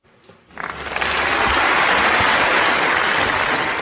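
Audience applauding: it begins about half a second in, swells to a steady level and fades away near the end.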